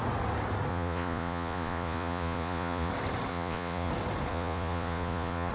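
Steady low rumble of outdoor background noise, with a couple of faint ticks.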